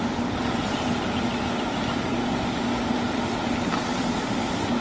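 Steady low hum under an even background hiss, unchanging throughout.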